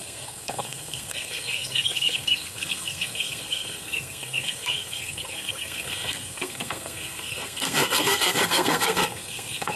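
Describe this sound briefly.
A hand tool working wood with rapid rasping strokes, sawing or filing, in loud bouts that stop and start, with quieter scraping between them.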